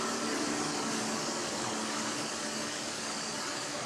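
Steady hiss of background room noise with a faint low hum underneath.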